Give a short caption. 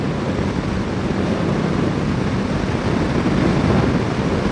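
Honda CBR650R's inline-four engine running at cruising speed under the rush of wind, growing gradually louder.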